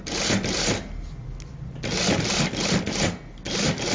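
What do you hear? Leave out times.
Unicorn industrial sewing machine stitching a rolled hem with a hemmer foot, run in about a dozen short stop-start bursts as the fabric is eased around the curved hem.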